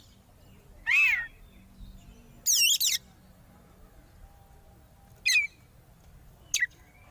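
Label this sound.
magpie-robin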